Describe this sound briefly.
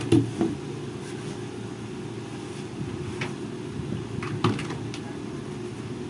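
Steady hum of a room air conditioner, with a few light clicks and knocks scattered through it.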